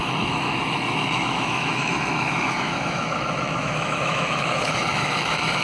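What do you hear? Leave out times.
JCB JS200 crawler excavator's six-cylinder diesel engine running steadily while the bucket cuts into a gravel bank.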